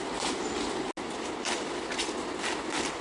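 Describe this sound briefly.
Leafy stalks being pulled down and picked by hand: a handful of sharp, irregular snaps and rustles over a faint steady hiss.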